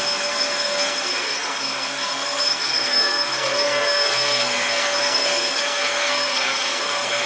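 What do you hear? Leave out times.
Upright vacuum cleaner running steadily on carpet: a rushing of air with a steady mid-pitched hum and a high whine over it, unchanged throughout.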